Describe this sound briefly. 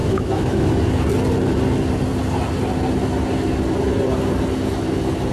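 Cleaver chopping braised pork leg on a chopping block.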